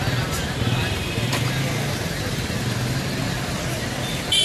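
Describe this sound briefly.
A vehicle engine runs close by amid street traffic noise with a steady low rumble.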